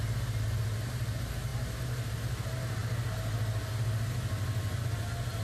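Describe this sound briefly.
Passenger train running along the track, heard from on board: a steady low hum and rumble with an even rushing noise of wheels on rails.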